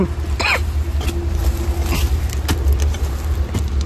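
A person coughs twice in quick succession, about half a second apart, over a steady low rumble. A few faint knocks follow, from a digging bar working dry, cracked soil.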